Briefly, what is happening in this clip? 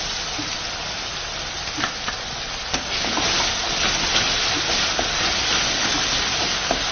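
Onion and garlic paste sizzling steadily in hot oil in an aluminium kadai. A metal spatula stirs it, scraping and clicking against the pan a few times.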